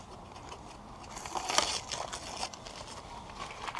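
Blue painter's tape being peeled off a motorcycle's painted part and crumpled, a crackling crinkle with the sharpest rip about two seconds in, over a low steady rumble.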